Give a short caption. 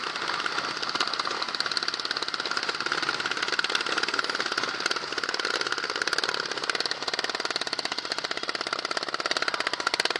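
Trial motorcycle engines running at low speed, chugging and pulling as the bikes ride a narrow forest trail, with the rider's own bike loudest.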